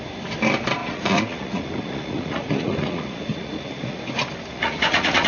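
Backhoe loader diesel engines running, with a few knocks about half a second in and a burst of rapid, even rattling near the end.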